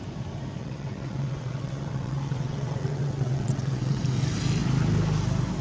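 A low, steady engine hum that grows louder from about one and a half seconds in.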